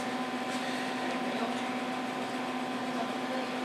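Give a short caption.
Steady electrical hum of commercial kitchen equipment.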